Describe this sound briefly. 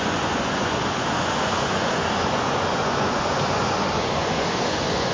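Muddy floodwater rushing steadily across a washed-out road in a flash flood.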